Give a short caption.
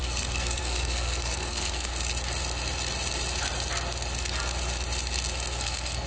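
Shielded metal arc (stick) welding with a 1/8-inch Lincoln Excalibur 7018 rod at 126 amps.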